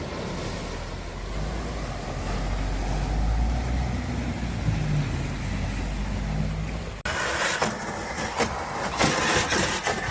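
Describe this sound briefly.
A car driving through deep floodwater at a ford: water rushing and surging around the wheels, with a low engine rumble that swells as the car passes.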